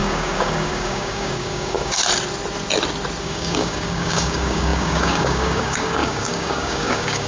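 A person eating fried rice with krupuk crackers by hand: chewing with crunchy bites, the two loudest crunches coming about two seconds in, among lighter clicks.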